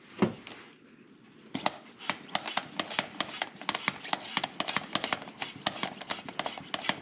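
Hand pump of a cooling-system pressure tester being worked: a rapid, steady run of clicks, about four a second, starting about one and a half seconds in. The pumping pressurises the engine's coolant system to check it for leaks.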